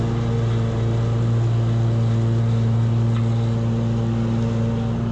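Gravely 52-inch residential zero-turn mower's engine running under load with the blades engaged, cutting through tall grass: a steady, even drone.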